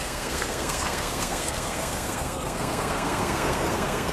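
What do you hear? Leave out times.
Steady rushing noise of wind and water, swelling into louder whooshes several times.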